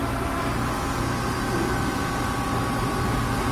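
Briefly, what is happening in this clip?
Steady machinery hum.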